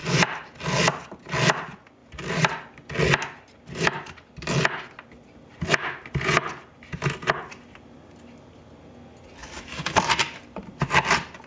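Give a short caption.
Chef's knife chopping peeled ginger root on a wooden cutting board: runs of sharp knocks.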